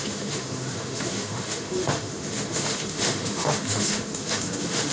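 Hand mixing and squeezing a dry mix of milk powder, sugar and grated coconut in a bowl as milk is added little by little: faint soft squishing and rubbing, with a few light clicks.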